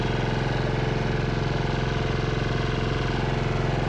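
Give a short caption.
Small tractor's engine running steadily while driving.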